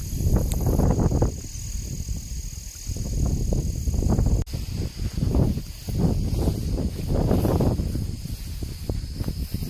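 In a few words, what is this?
field ambience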